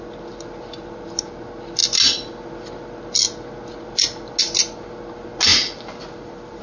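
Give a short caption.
Scattered light metal clicks and clinks from a slide hammer puller and locking pliers being fitted to two screws driven into a crankshaft oil seal.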